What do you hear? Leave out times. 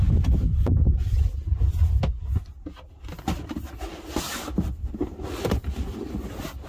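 Plywood boards being shifted and laid flat over folded car seats: a string of wooden knocks, clunks, scrapes and rubbing.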